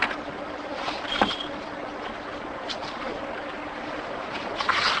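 Steady room hiss with a few short rustles and clicks, the longest near the end.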